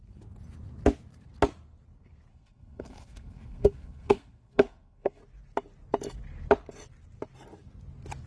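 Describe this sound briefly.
Heavy Chinese cleaver chopping a whole mutton snapper on a wooden cutting board: a string of sharp chops at an uneven pace.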